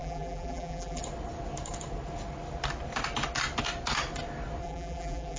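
Computer keyboard keys being typed: a few scattered taps, then a quick run of keystrokes about two and a half seconds in, as a number is entered.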